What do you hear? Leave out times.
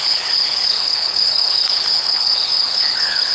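Crickets trilling steadily on one high pitch, faint and unbroken, with a few short faint chirps scattered through it.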